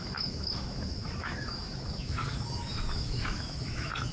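Steady high-pitched insect chirring, with soft, irregular footsteps through grass.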